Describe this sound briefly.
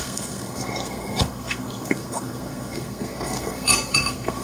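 Close-miked noodle eating.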